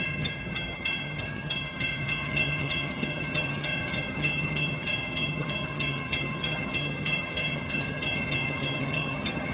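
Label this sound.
crossing bell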